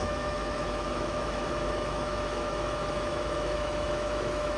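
Jakobsen SJ24 surface grinder running: a steady electric motor hum with a constant faint whine, even throughout.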